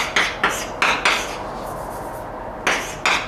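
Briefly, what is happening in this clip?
Chalk writing on a blackboard: quick runs of sharp taps and scratches as each symbol is drawn.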